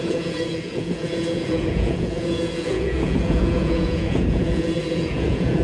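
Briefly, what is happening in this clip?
CSX freight train's coal hopper cars rolling past: a continuous rumble of steel wheels on rail that swells and dips as the wheel sets go by, with a steady tone over it.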